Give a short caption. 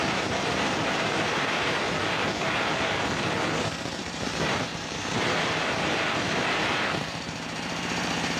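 Large sawmill circular saw ripping coconut-palm (glugu) slabs, over the steady running of its stationary engine.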